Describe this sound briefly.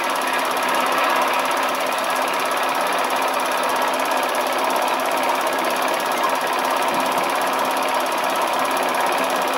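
A film projector running: a steady mechanical whirr with a fast rattle.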